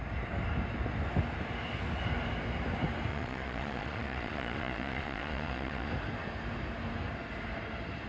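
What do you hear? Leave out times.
Orange-striped electric commuter train running past along the tracks.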